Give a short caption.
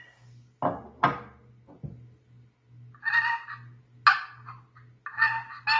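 Turkey friction pot call scratched with a mahogany striker, giving runs of short, evenly spaced hen-turkey yelps.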